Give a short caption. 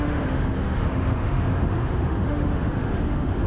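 Wind rushing over a helmet-mounted action camera's microphone on a moving motorbike, with the low drone of engines and passing traffic underneath. The noise is loud and steady, and low engine tones shift in pitch now and then.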